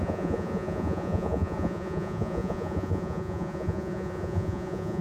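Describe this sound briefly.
Speedboat's motor running steadily under way, a constant low drone with a few steady tones, with wind buffeting the microphone.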